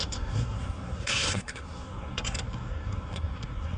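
A battery pack is slid onto a DeWalt cordless drill: a short scrape about one and a half seconds in that ends in a sharp click as it latches. A few light handling clicks come before and after.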